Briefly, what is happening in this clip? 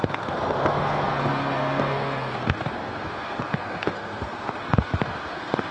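Heavy cloudburst rain pelting a flooded street and standing water: a dense steady hiss full of sharp drop impacts.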